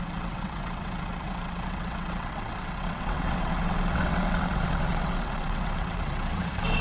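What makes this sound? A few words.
backhoe loader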